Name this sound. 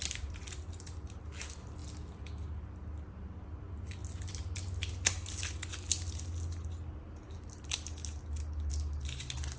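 plastic film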